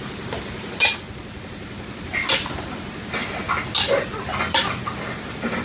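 Metal spatula clanking and scraping against an aluminium wok while stir-frying greens: five sharp strikes spaced a second or more apart, with a few lighter knocks in between.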